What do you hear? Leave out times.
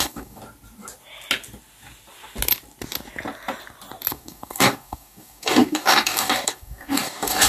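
Plastic Lego bricks clicking and rattling as a Lego model is handled and its parts moved by hand: scattered sharp clicks.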